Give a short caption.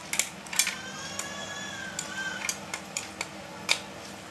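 A screwdriver working out the screws of a metal-cased switching power supply, with scattered sharp metallic clicks.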